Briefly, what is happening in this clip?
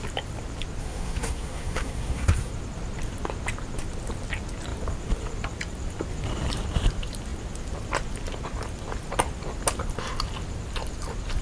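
Close-miked eating sounds: chewing and lip smacking, with irregular wet clicks throughout. Hands squish through rice and curry and pull apart a roast whole chicken.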